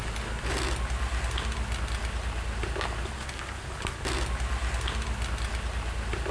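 Whole mojarra fish being dropped one by one into a pot of broth: about half a dozen short knocks and splashes over a steady low rumble.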